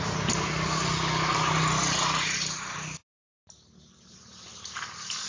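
A motor vehicle's engine running, a steady mechanical noise that cuts off abruptly about three seconds in. After a brief silent gap, a quieter noise with a few light clicks swells back in.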